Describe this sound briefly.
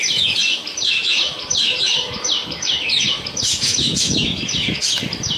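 Songbirds chirping.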